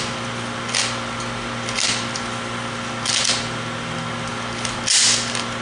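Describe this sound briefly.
Plastic Kung Fu Rubik's-type puzzle cube being turned by hand: its layers click and clack in irregular bursts, sometimes several quick turns in a row, with short pauses between.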